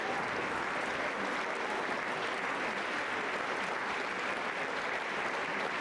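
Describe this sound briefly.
Audience applauding steadily, a dense, even clapping that does not let up.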